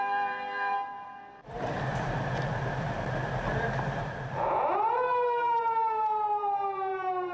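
Held steady tones end about one and a half seconds in, and a rush of noise with a low rumble follows. About five seconds in, the Harley-Davidson police motorcycles' siren sweeps up sharply and then winds slowly down in pitch.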